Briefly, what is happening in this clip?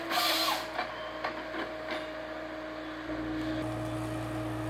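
Neuson 9002HV forestry harvester running with a steady engine and hydraulic whine while its harvester head processes a spruce stem.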